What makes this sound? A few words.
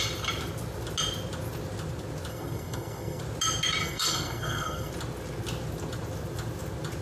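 spoon and jar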